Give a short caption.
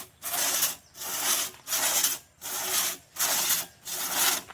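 Two-man crosscut saw being pulled back and forth through a felled log, each stroke a rasp of the teeth in the wood, in a steady even rhythm.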